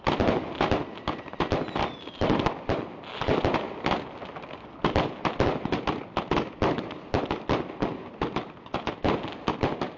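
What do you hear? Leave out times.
Fireworks going off close by.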